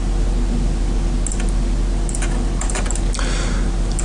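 A few soft clicks from the computer's mouse and keys, most of them in the second half, over a steady low electrical hum.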